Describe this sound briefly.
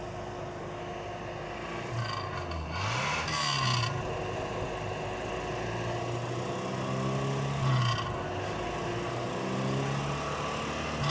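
Toyota Hilux 16-valve four-cylinder petrol engine running while its throttle and gas setting are adjusted, the revs dipping and climbing back again and again. A few sharp clicks sound early on.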